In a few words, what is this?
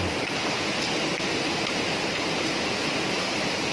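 stream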